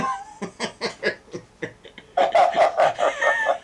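A man laughing over a video call: soft, breathy chuckles at first, then louder, rapid laughter in the second half.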